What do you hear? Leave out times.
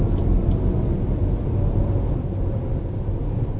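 In-cabin driving noise of a Lexus RX 450h hybrid SUV on the road.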